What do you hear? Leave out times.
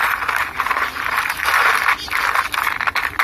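Small stones clicking and scraping as they are loaded by hand into a plastic toy truck's bed.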